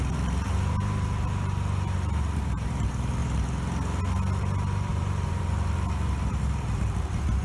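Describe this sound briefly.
1990 Murray lawn tractor's twin-cylinder engine running steadily but unevenly.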